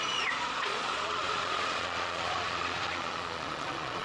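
Busy city street noise: a vehicle engine running with a steady low hum, under indistinct voices. A short high tone at the very start drops away within about half a second.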